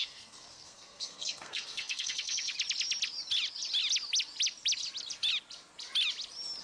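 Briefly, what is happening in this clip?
Bar-winged prinias (ciblek) calling noisily: a rapid stream of sharp, down-slurred chirps broken by fast chattering trills. This is the agitated 'ribut' calling used as a lure for wild prinias.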